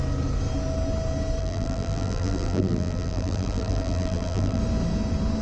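Hydraulic tipper pump running steadily as it raises the tipper body of a 2011 Ford Transit tipper truck: a steady whine over a low rumble.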